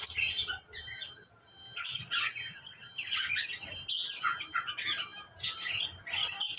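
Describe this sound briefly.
Many caged birds in a mixed aviary of small parrots and finches chirping and squawking together.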